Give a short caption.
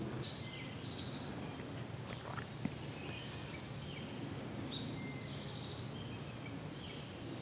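A steady, high-pitched chorus of insects without a break, with a few faint bird chirps scattered through it.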